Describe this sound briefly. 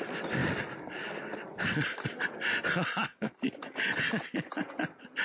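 Folding fat-tire e-bike jolting over a rough dirt trail.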